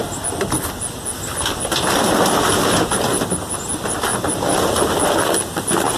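Paper feed sacks rustling and scraping as they are pulled from a pickup truck bed. The noise swells about one and a half to two and a half seconds in, with scattered clicks and a faint, steady high ticking behind it.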